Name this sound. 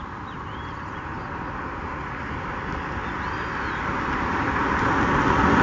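jet engine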